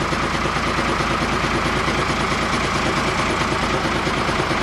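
1959 Bedford army truck's engine idling steadily, heard from inside the cab.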